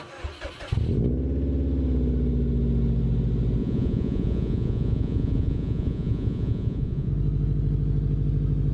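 Subaru WRX's turbocharged flat-four cranked over by the starter for about a second. It catches suddenly, flares, then settles down into a steady idle.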